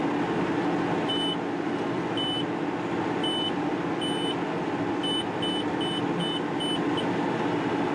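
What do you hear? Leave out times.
Case IH Steiger 620 Quadtrac's diesel engine running steadily under heavy load, heard inside the cab while it pulls a nine-shank ripper through hard, dry ground.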